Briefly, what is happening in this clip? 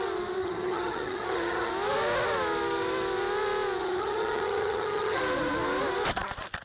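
Mini quadcopter's brushless motors (Tiger 1806 2300KV) spinning 5x3 props, a steady buzzing whine that wavers up and down in pitch with the throttle.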